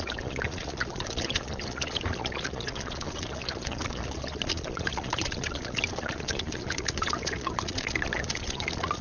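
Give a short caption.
Cauldron of liquid bubbling steadily over a fire.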